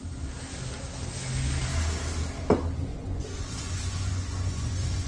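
Batter from a squeeze bottle sizzling with a soft hiss as it lands on the hot plates of a preheated electric taiyaki pan. A low hum runs underneath, and there is a single click a little under two and a half seconds in.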